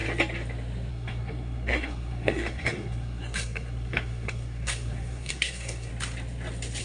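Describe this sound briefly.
Sany mini excavator's diesel engine running steadily while its bucket rips through brush and roots, with frequent sharp cracks, snaps and knocks of breaking stems and wood.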